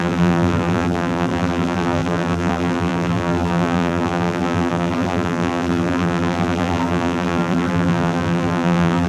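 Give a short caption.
Steady outdoor ambient noise, an even wash without any clear rhythm or pitch.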